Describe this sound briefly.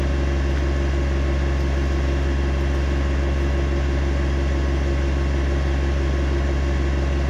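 John Deere 1025R compact tractor's three-cylinder diesel engine running steadily.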